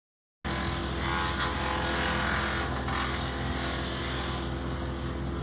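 Kubota compact tractor's diesel engine running steadily at working speed, driving a three-point-hitch wood chipper as branches are fed into it, with a steady hiss over the engine. The sound cuts in abruptly about half a second in.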